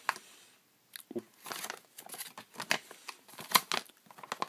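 A folded glossy paper leaflet being unfolded and handled, with short, irregular rustles and crinkles of the paper.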